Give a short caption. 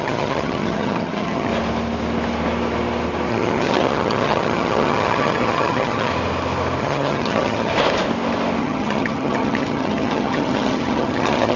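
Bus engine running as the bus drives along.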